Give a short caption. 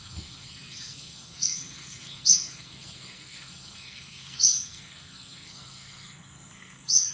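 Forest ambience: insects drone in one steady high tone.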